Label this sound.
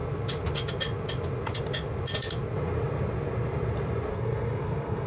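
cooking utensil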